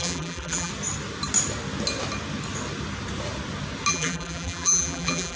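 Metal fork and spoon clinking against a ceramic bowl of chicken noodles while eating. A short slurp of noodles at the start, then a run of sharp ringing clinks, the loudest about four and a half seconds in.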